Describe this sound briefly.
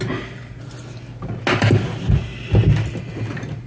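A dozen or so irregular metal clinks and knocks as a Dunlop brake caliper assembly and its steel brake hard lines are handled and fitted together by hand.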